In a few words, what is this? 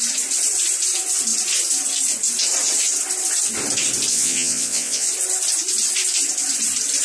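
shower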